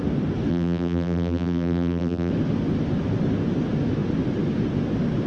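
Steady rush of river water running through rapids, an even noise with no separate events.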